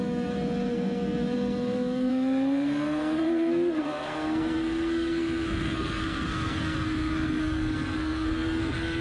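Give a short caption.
Onboard sound of a 2007 Yamaha R6 race bike's inline-four engine at high revs, its pitch climbing under acceleration and falling as the rider eases off.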